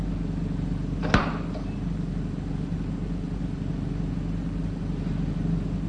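A single sharp click about a second in, like a box shutting, as the surgical laser fires a flash into the patient's eye to seal a retinal hole. Under it runs a steady low hum.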